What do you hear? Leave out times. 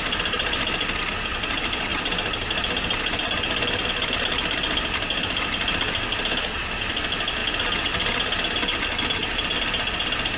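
Antique English eight-day longcase clock movement by Finnemore & Son, its brass wheel train and anchor escapement running by itself in a rapid, continuous ticking whirr.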